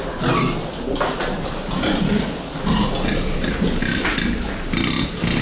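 A pen of large fattening pigs, nearly seven months old, grunting in short, irregular grunts throughout.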